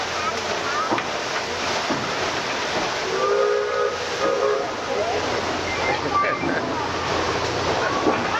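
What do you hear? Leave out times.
Steady rushing hiss of steam and churning water aboard a steam sternwheel riverboat.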